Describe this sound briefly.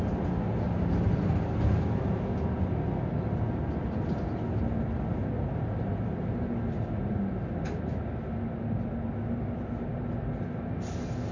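Cabin sound of a Nissan Diesel PKG-RA274MAN city bus under way.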